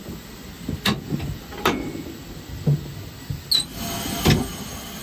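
Metal knocks and clanks from the fittings of a steam locomotive cab, about five of them, one with a short high squeak partway through. A steady hiss comes up about four seconds in.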